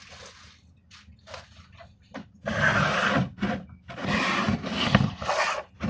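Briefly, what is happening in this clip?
Hard plastic sport-stacking cups clacking, knocking and scraping as stacks of them are handled and set down on a table, in an irregular string of sharp knocks and short rustles.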